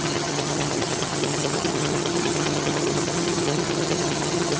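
Air-powered vacuum pump of a BG CT4 coolant exchange machine running steadily with a hum and hiss, drawing coolant out of a radiator through its service hose.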